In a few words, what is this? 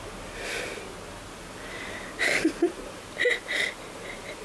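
dog breathing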